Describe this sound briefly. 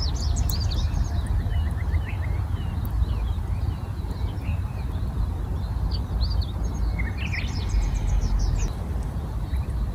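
Wild birds chirping and singing, with short calls and a few rapid trills, over a steady low rumble.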